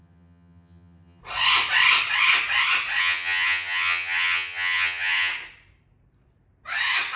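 Parrot giving a loud, rapidly pulsing squawking call for about four seconds, then a shorter burst of the same call near the end.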